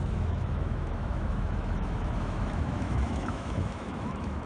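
Street traffic: a car and a coach driving past close by, a steady rumble of engines and tyres on the road.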